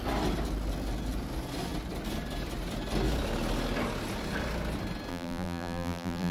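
Truck engine running steadily with a low rumble, with short high reversing beeps repeating through the second half and a single louder knock about three seconds in.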